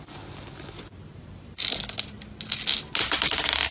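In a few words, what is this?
candies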